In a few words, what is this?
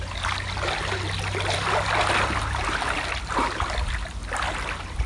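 wading splashes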